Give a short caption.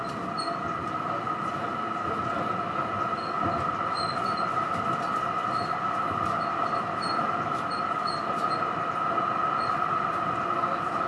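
Melbourne tram in motion, heard from inside the car: a steady high whine over the rumble of steel wheels on the rails.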